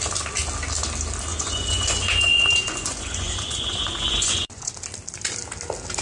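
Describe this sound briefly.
Eggs frying in hot oil in a wok.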